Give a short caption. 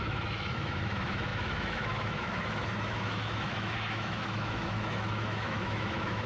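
Heavy engine running loud and steady as an antenna section is hoisted on a cable, with a deep hum that neither rises nor falls.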